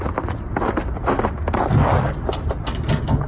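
Footsteps on snowy ground: a string of irregular steps with small scuffs and rustles.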